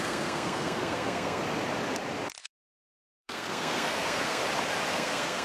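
Steady roar of fast-flowing river rapids. It cuts out completely for about a second midway, then resumes.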